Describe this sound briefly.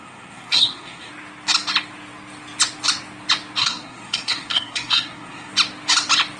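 Male brown-throated sunbird calling while held on a finger: sharp, high chips and squeaky chatter in quick irregular clusters, over a faint low steady hum.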